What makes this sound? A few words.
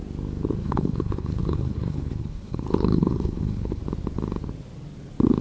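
cat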